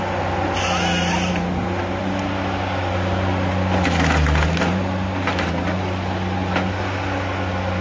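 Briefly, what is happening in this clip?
Tigercat H822C tracked harvester's diesel engine running steadily under hydraulic load while its Log Max 7000XT head handles a pine log, with several short, sharp bursts of wood crackling and splintering.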